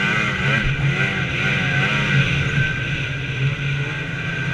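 Snowmobile running along a trail, its engine speed rising and falling several times in the first couple of seconds, then holding steadier, with a steady high whine over it.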